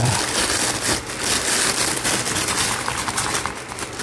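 Clear plastic packaging crinkling irregularly as hands handle it and pull it off a bag.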